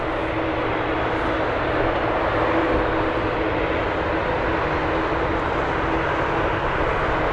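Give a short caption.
Boeing 787-9's GEnx-1B turbofan engines running as the airliner taxis onto the runway and rolls away for departure: a steady, dense jet roar.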